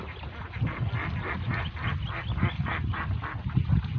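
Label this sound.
duck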